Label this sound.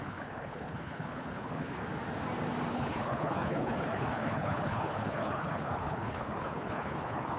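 traffic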